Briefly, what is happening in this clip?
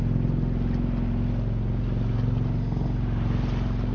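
Small sailboat's engine running at a steady speed while motoring, a constant hum with water washing along the hull and wind on the microphone.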